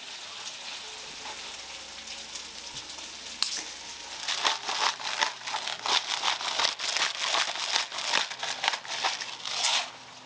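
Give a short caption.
Kitchen handling noise while fish is plated and fillets are laid out on foil-lined trays.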